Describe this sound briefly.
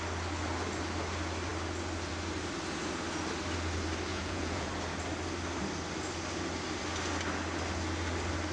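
Steady, loud rumble of heavy demolition machinery running, with a few faint knocks.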